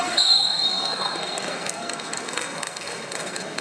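A referee's whistle blown once, a steady high note lasting about a second, over gym crowd chatter and a few knocks.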